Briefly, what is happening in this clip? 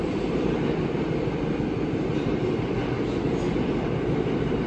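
Inside an R188 subway car in motion: a steady rumble of the wheels and running gear on the rails.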